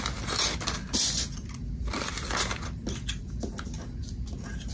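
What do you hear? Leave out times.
Small metal filigree jewelry findings being picked up and set down one at a time as they are counted.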